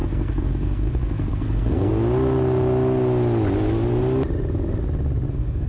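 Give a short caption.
Yamaha R6's inline-four engine running at low revs with a steady note.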